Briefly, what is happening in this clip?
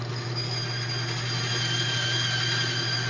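A small electric machine motor running steadily, starting abruptly.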